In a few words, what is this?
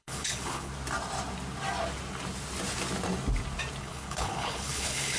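deep frying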